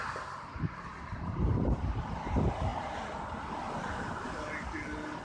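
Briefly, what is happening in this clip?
Road traffic: cars passing by on a multi-lane road, a continuous noise that swells and fades as they go.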